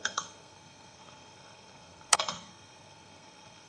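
Computer mouse clicking twice in quick succession, about two and a half seconds in, against near silence.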